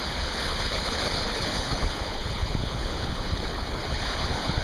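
Small waves breaking and washing over a shallow sandy shore in a steady rush, with wind buffeting the microphone.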